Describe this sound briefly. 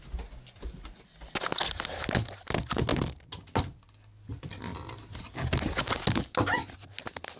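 Irregular thumps, knocks and rustling of someone climbing up into an attic.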